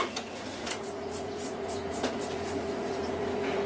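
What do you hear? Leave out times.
Metal skewers clicking and tapping against a steel tray as they are pushed through a skipjack tuna fillet, over a steady rushing kitchen background noise.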